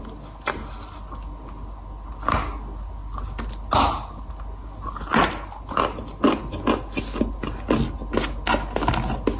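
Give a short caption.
Lumps of chalk being bitten and chewed.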